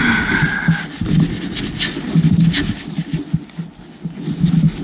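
Paper towel wiping and rubbing over the plastic side-mirror housing in short, irregular strokes, with a brief squeak in the first second.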